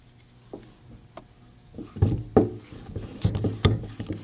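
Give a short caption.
Irregular knocks and clunks of the hydraulic handbrake lever assembly being handled and fitted together on a wooden workbench: the steel lever tube, aluminium housing and master cylinder.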